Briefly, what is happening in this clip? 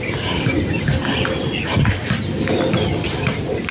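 Close handling noise from a freshly caught snakehead held at the microphone.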